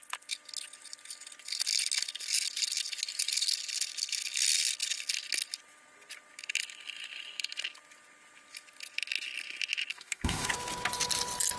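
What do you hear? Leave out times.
Small handling noises.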